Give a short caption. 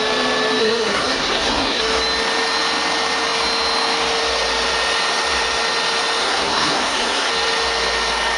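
Hoover Platinum Collection cyclonic bagless upright vacuum cleaner running: a steady motor hum with a rush of air.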